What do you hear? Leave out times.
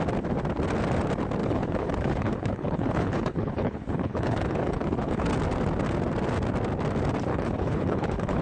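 Loud, steady wind buffeting the microphone of a camera riding in a moving vehicle, with the vehicle's running and road noise underneath and frequent short gusts.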